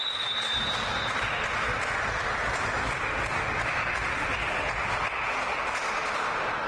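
Spectators clapping steadily in a sports hall, with a high whistle tone over the first second or so.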